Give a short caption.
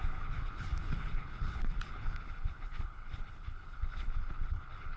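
Downhill mountain bike rolling fast down a dirt and gravel trail, with wind buffeting the microphone, tyre noise and frequent knocks and rattles from the bike over the rough ground. A steady high whirr runs under it.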